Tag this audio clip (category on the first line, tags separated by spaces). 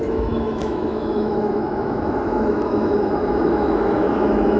Sound effects > Vehicles
vehicle transportation tramway